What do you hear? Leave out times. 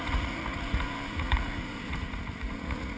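A 2001 Yamaha YZ426F dirt bike's four-stroke single-cylinder engine revving up and down as it is ridden.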